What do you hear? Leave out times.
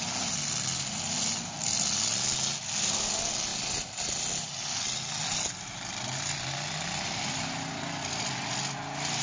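Several demolition derby cars' engines revving hard, their pitch rising and falling over and over as they accelerate and back off.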